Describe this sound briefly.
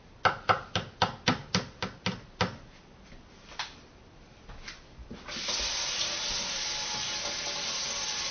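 A metal spoon clinks quickly against a coffee cup about a dozen times as coffee is stirred.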